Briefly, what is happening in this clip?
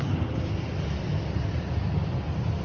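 Steady road traffic noise.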